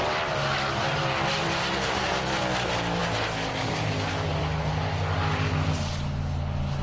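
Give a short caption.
Outlaw 10.5 Ford Cortina drag car accelerating flat out down the strip.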